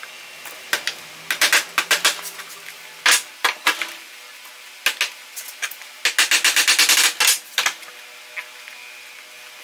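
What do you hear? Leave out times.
Small hammer driving small nails through the edge of a PVC pipe into wooden dividers, in four bursts of rapid taps with scattered single strikes between.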